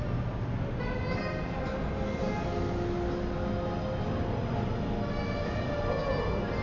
neoscenes: 333 bus stop with sax